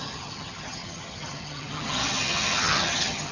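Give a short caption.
Outdoor city street ambience: a steady low hum of traffic and surroundings.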